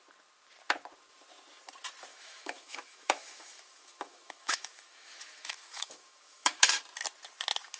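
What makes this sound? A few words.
foil wrapper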